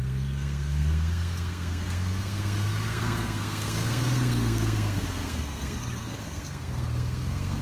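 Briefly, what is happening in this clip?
Willys flat-fender jeep four-cylinder engine revving up and down as it crawls over rocks.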